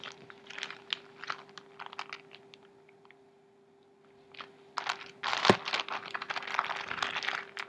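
Plastic Ziploc bag crinkling and crunching as it is handled, in irregular crackly strokes, with a quieter gap near the middle and denser crackling in the second half. A faint steady hum runs underneath.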